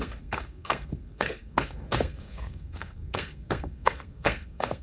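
A tarot deck being shuffled by hand, the cards slapping and flicking against each other in a steady run of short clicks, about two or three a second.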